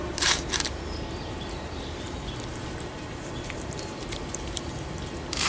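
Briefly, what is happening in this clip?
A puppy eating from a bowl of food: faint chewing and smacking.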